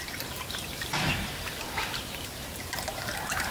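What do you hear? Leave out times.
Liquids pouring and splashing into a glass mixing bowl as bread dough ingredients go in, with sharp clinks now and then.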